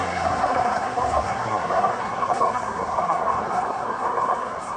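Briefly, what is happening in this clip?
Oslo metro MX3000 train pulling away along the track, a steady wheel-on-rail running noise that gradually fades as it recedes.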